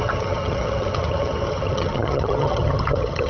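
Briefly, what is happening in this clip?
Underwater sound through a diving camera: a steady low hum with faint scattered clicks.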